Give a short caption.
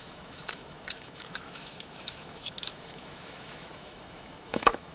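Scattered sharp clicks and small metallic knocks of rifle cartridges and a scoped hunting rifle being handled.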